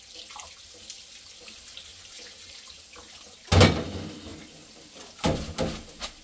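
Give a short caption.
Dishes and pots being handled.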